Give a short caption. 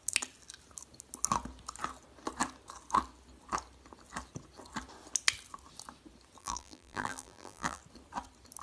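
Wet lump chalk being bitten and chewed.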